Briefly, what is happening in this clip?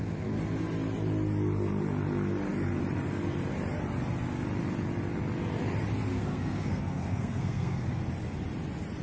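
Road traffic of cars and motorcycles driving past.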